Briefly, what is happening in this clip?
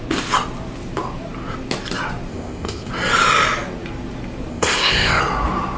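A man whispering: soft, breathy phrases in short bursts with pauses between them.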